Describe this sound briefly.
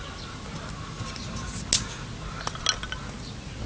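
Sharp clicks and snaps as dry twigs and kindling are handled and lit to start a small fire.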